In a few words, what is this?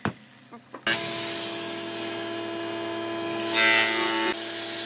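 power tool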